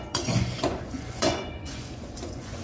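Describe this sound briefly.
Flat metal spatula stirring crisp roasted thin poha flakes (chivda) in a kadhai: rustling of the dry flakes, with the spatula scraping and knocking against the pan.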